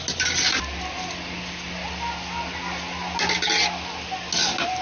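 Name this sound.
spoon and pot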